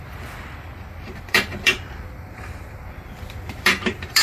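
Side cover of a Suzuki Boulevard S50 motorcycle being worked off its two mounting pegs by hand. A few sharp clacks: two about one and a half seconds in, and a quick cluster of three near the end.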